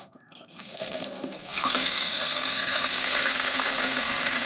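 Tap water running in a steady stream into a metal pot of rice in a sink, starting about two seconds in after a few knocks.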